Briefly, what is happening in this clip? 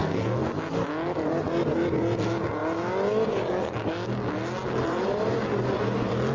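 Pickup truck doing a burnout: its engine revving up and down over and over while the spinning rear tyres screech.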